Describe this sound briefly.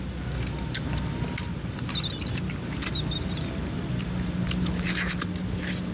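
Scattered sharp clicks and crunches of someone eating chicken wings, over a steady low motor hum that sounds like a vehicle engine running nearby.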